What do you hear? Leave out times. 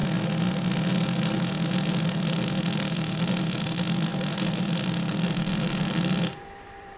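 Electric arc welding on the steel flatbed frame.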